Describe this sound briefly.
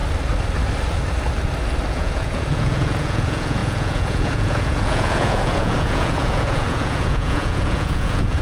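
Steady rumble of a motorbike ride in street traffic, engine and road noise together.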